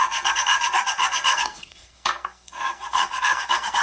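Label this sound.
file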